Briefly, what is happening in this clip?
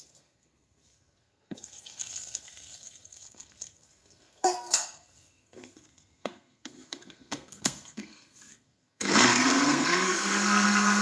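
Electric blender churning thick cream for homemade butter. First some knocks and clatter as the jar and lid are handled.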